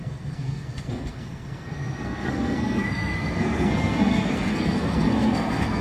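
Siemens Avanto U25500 tram-train passing close by. Its wheel-on-rail rumble grows louder from about two seconds in, under a high electric whine that rises slowly in pitch.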